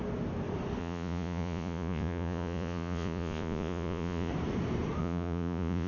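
Steady low rumbling outdoor background noise, with a few faint clicks around the middle.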